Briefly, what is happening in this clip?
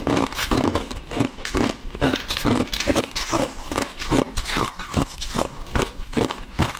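Clear ice cubes being bitten and chewed close to the microphone: sharp cracking crunches.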